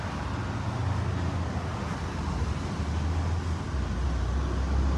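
Car interior noise heard from inside the cabin: a steady low engine hum under an even hiss of road and traffic noise.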